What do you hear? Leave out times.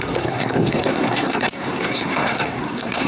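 Light clicks and knocks of handling noise while a handheld camera is moved.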